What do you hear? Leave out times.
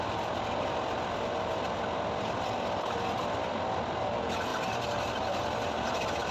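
A steady mechanical drone, like a machine or engine running.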